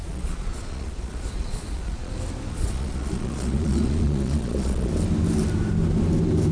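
Straight razor scraping through beard stubble in a run of short, scratchy strokes. From about halfway a low rumble with a steady hum builds underneath and grows louder.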